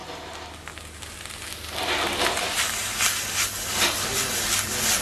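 Rice and vegetables sizzling in a hot wok over a gas burner, quiet at first. About one and a half seconds in it grows louder as the wok is tossed and stirred, with a quick run of scraping strokes.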